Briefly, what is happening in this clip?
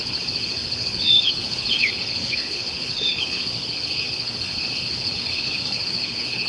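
Steady high-pitched drone of an insect chorus, typical of crickets at dusk.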